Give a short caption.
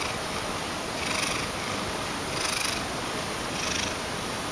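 Ragdoll cat purring while being stroked.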